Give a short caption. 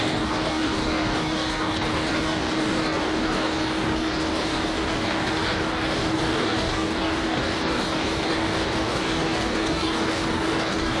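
A 250 cc motorcycle engine held flat out in sixth gear at top speed, a steady drone at almost constant pitch, under heavy wind rush.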